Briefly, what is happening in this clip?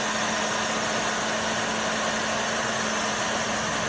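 Engine of a truck-mounted tree-service crane running steadily while it holds a hanging section of trunk.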